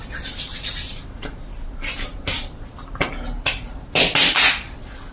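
Palms rubbing and patting aftershave onto freshly shaved cheeks: soft brushing strokes, then three sharp slaps of the hands against the skin about four seconds in.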